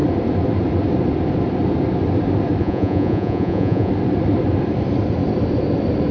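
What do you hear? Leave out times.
Steady cabin roar of an Airbus A320neo in flight, its Pratt & Whitney PW1100G geared turbofans and the airflow heard from a window seat over the wing.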